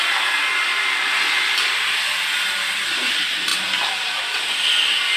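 Mutton and onions frying in hot oil in a kadhai, sizzling steadily as garlic-ginger paste is stirred in, with the spoon clicking against the pan a couple of times.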